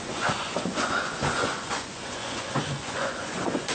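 Footsteps and handling noise as someone moves around a car with a phone, with a few irregular sharp clicks and a brief low hum near the end.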